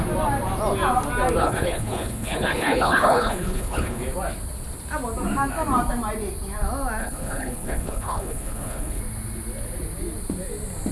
Taomi Ln., Puli Township, Nantou County - Walking in a small village
Walking in a small village, Traffic Sound